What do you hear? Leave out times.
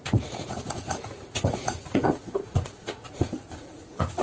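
Wooden rolling pin rolling out puri dough on a round wooden board: irregular light taps, knocks and rubbing of pin against board.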